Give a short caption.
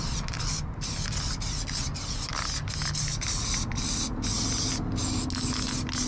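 Aerosol spray paint can hissing as the nozzle is pressed and released, long sprays broken by many brief pauses.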